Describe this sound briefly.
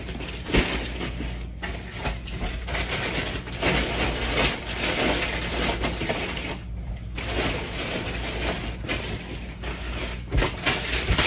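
Clothes and other items being handled and stuffed into a Supreme North Face duffel bag: irregular rustling and crinkling with soft knocks, pausing briefly now and then.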